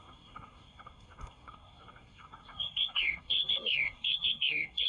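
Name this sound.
tit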